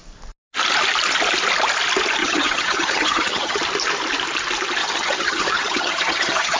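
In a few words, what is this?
stream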